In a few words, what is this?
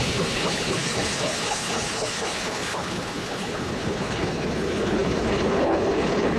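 steam locomotive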